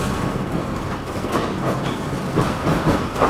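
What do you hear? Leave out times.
Tram running along its rails: a steady rumble and rattle with repeated clicks and clatter from the wheels on the track.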